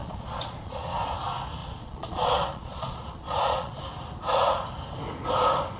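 A person breathing heavily and rhythmically, about one breath a second, each breath a short noisy puff.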